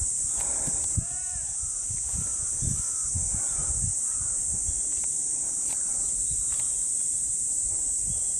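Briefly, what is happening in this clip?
Steady high-pitched drone of insects in summer, with scattered bird chirps.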